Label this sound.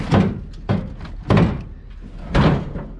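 scrap metal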